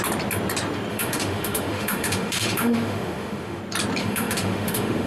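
Irregular clicking of a computer mouse and keyboard: a quick run of clicks at the start, scattered single clicks, then another small cluster about three and a half seconds in.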